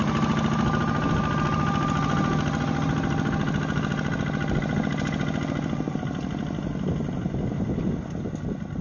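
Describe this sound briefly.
Single-cylinder diesel engine of a two-wheel walking tractor chugging steadily under load as it pulls a loaded rice trailer through deep mud.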